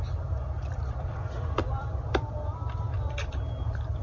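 Close-up eating sounds: a person chewing a mouthful of ramen, with a handful of scattered sharp clicks over a steady low hum.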